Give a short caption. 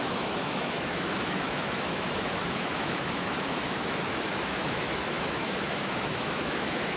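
Waterfall pouring down into its pool: a steady, unbroken rush of falling water.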